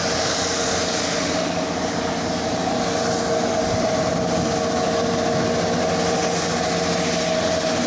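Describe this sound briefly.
Two class 73 electro-diesel locomotives top-and-tailing a tank-wagon railhead treatment train run through at speed. There is a steady drone with held tones and a high hiss, and the wagons rumble over the rails.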